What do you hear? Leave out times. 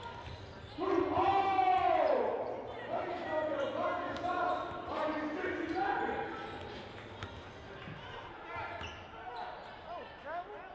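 Gym sound during a basketball game: a basketball bouncing on the hardwood court amid voices echoing in the hall.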